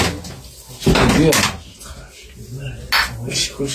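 Glass cupping cups clinking and knocking as they are handled and set on the skin, with one sharp click about three seconds in, between short bursts of voice.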